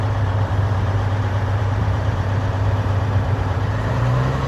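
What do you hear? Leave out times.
Cat D10T2 crawler dozer's C27 V12 diesel engine idling steadily.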